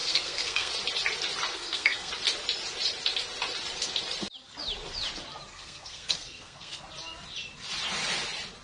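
Tempe frying in hot oil in a wok, a steady sizzle with many small crackles. After an abrupt cut about four seconds in, birds chirping with short falling calls.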